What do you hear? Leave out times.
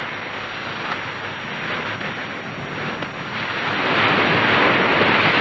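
Waves washing onto a beach.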